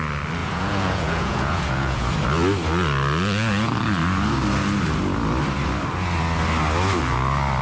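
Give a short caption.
Several dirt bike engines revving at once, their pitch rising and falling over and over as the riders work the throttles.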